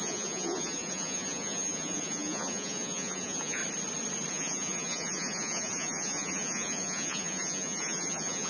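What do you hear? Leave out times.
Insects in the swamp forest giving a continuous, high-pitched buzzing drone that holds steady throughout, with a few faint clicks and knocks.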